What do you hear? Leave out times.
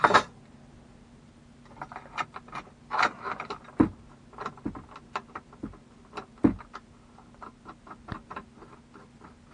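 Irregular clicks, rattles and rubbing from hands handling a CB radio and its mounting bracket while fitting it overhead, in scattered bursts, with a faint steady low hum underneath.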